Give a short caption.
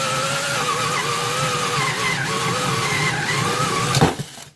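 Cordless drill boring into a wooden board with a 16 mm spade bit.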